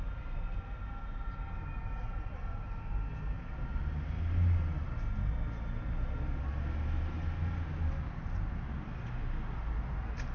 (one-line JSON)
{"title": "while windows are open, Maribor, Slovenia - riots", "date": "2012-11-26 18:03:00", "description": "people demonstrating and calling ”gotof je” to the mayor and city government, a lot of pyrotechnics were used at the time", "latitude": "46.56", "longitude": "15.65", "altitude": "285", "timezone": "Europe/Ljubljana"}